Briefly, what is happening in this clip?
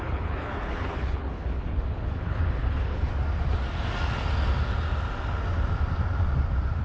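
Vehicle driving through city traffic: a steady low rumble of road and wind noise.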